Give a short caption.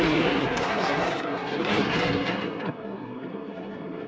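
Film soundtrack of a heavy military truck's engine running steadily, with short tyre squeals.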